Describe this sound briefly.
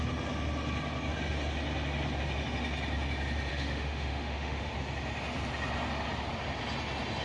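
An Indian Railways express hauled by a WAP-5 electric locomotive running past, with a continuous rumble of wheels on rail.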